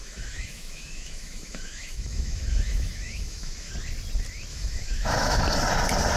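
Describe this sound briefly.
Forest ambience: a steady high insect hiss.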